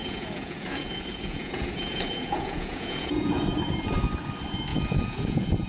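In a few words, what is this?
truck reversing beeper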